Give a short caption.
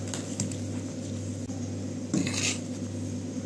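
Light clicks and taps of a ceramic plate and gloved hands handling seasoned flour and a raw fish fillet, over a steady low hum.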